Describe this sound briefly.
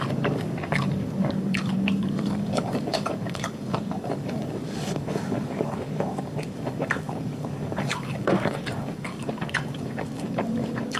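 Close-up eating sounds of a mouthful of fried rice being chewed: wet smacks and many small sharp clicks, with now and then a metal spoon touching the glass plate.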